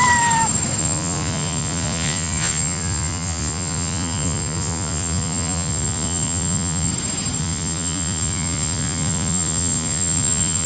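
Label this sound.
monkey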